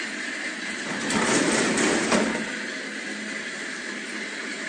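Rotary ice cream cone baking machine running with a steady mechanical drone. About a second in, a louder rushing noise rises for about a second and ends in a sharp click.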